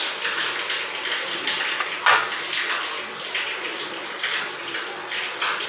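Palms rubbing together, rolling a soft dough ball of milk powder, ghee and milk, with a soft swishing about twice a second. A single sharp tap a little past two seconds in is the loudest sound.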